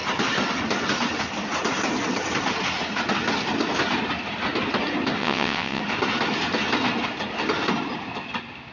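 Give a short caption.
Diesel-hauled passenger train passing close by at speed.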